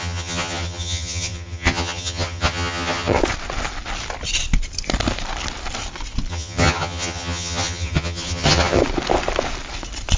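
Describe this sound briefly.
Dyed gym chalk blocks crumbled and crushed by hand: dry, gritty crunching and crackling, with irregular sharp snaps as pieces break off.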